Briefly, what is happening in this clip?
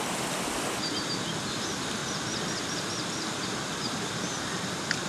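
Steady rushing outdoor background noise.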